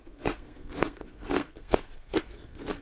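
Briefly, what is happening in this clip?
Frozen shaved ice being bitten and chewed right at a clip-on microphone: a dense, unbroken run of crisp crunches.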